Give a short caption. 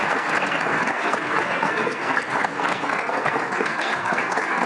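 Audience applauding: sustained, steady clapping from many hands in a hall.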